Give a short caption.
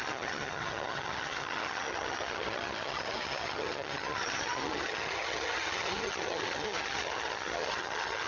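Several stripped-down combine harvesters racing over a dirt track, their diesel engines running hard. The engine noise is loud and steady, with no break.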